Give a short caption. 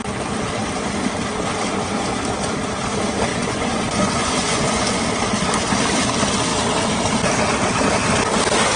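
A thick stream of water gushing steadily from an irrigation pipe outlet into a trough.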